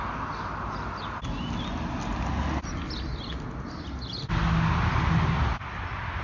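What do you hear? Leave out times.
Outdoor roadside ambience.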